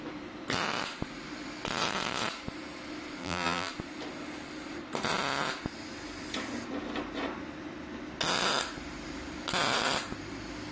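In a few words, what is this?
drill sharpener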